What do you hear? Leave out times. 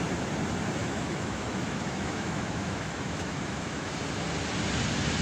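Storm surf on the Black Sea: heavy breaking waves making a steady, loud rushing noise with no distinct separate crashes.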